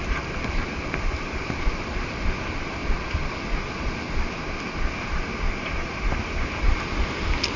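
Wind rushing over the microphone of a camera worn by a rider on horseback, over the steady wash of surf, with the horse's hooves on sand coming through as soft, irregular low thuds.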